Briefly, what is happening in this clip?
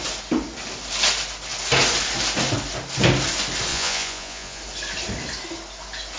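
Kitchen work sounds.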